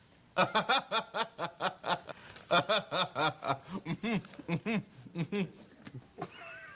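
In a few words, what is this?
laughter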